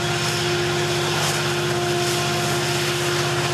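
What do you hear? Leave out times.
A loaded coal train climbing a grade: hopper cars rolling past close by over a steady diesel locomotive drone.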